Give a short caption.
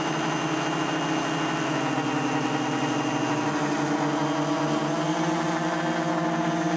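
Piston engines of a large radio-controlled Lockheed Super Constellation model running at idle together, several engine tones at once, with their pitch shifting a few times.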